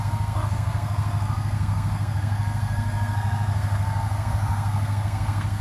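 Boat engine running steadily at low speed, a deep, evenly pulsing hum; it cuts off abruptly near the end.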